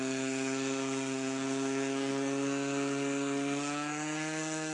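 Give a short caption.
Portable fire pump's engine running at high, steady revs, pumping water through the hoses to the nozzles.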